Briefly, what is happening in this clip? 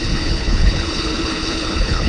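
Amtrak double-deck passenger cars rolling past at speed.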